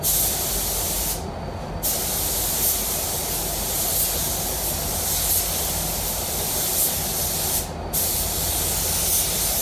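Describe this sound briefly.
Air-fed automotive spray gun hissing as it sprays paint onto a bumper.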